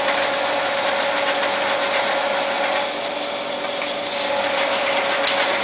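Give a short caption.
Jet TL-25 turret lathe running on 12L14 steel.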